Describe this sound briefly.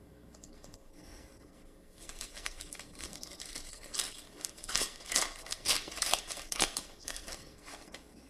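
A Panini Select basketball card pack wrapper being torn open and crinkled by hand.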